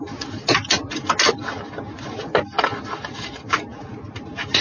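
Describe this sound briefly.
A scored strip of card being folded and creased by hand on a cutting mat, with a plastic tool pressed along it and put down: irregular sharp clicks and taps.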